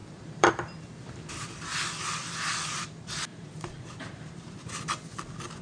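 A sharp knock just under half a second in, then a wooden spatula scraping sticky cookie dough across a wooden board dusted with purple potato powder for about a second and a half, followed by a few short scrapes and taps.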